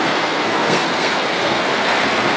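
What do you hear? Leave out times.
Muddy floodwater of a swollen river rushing past the bank: a steady, unbroken rush of water.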